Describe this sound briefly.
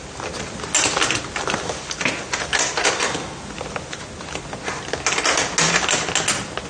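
Large sheet of chart paper being hung on a whiteboard's top rail: the paper rustles, with scattered sharp clicks and taps as it is fastened in place.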